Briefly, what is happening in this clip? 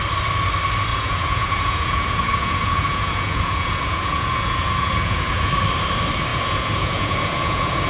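Boeing B-52 Stratofortress taxiing on its eight Pratt & Whitney TF33 turbofans at low power: a steady high-pitched whine over a deep rumble.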